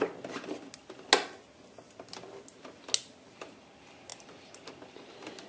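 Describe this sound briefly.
Handling noise of a tape-wrapped sealed battery pack being pushed into a UPS battery compartment: scraping and rubbing as it meets resistance against the tape.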